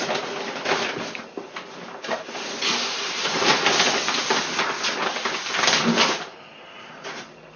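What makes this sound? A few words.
plastic bag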